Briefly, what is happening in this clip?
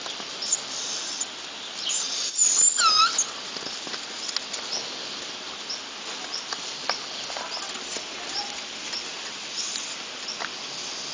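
Young puppy whimpering in short, high-pitched squeaks that come and go.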